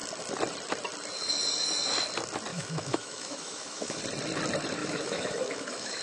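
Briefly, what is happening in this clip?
Scuba diver breathing through a regulator underwater.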